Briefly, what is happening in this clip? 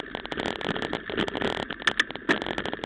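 Mountain bike ridden fast over a rough dirt trail, heard from an action camera mounted on the bike.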